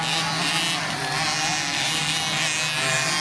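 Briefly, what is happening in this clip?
Several 50cc two-stroke motocross bikes racing together.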